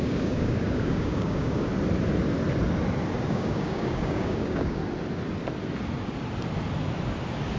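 Ocean surf breaking against the cliffs below, heard as a steady deep wash mixed with wind buffeting the microphone.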